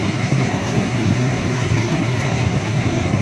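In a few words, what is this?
frying food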